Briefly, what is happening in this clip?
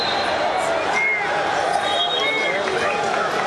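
Many voices at once in a large arena: spectators and coaches calling out and talking over one another around wrestling mats.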